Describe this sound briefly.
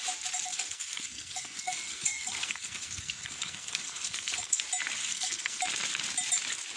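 Bells on a flock of sheep and goats clinking on and off as the animals walk, with many small clicks of steps on stones.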